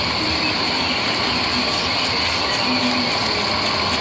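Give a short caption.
Crickets trilling steadily on one high note.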